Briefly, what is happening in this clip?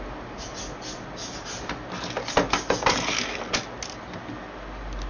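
Parts of a disassembled camcorder lens being handled by hand.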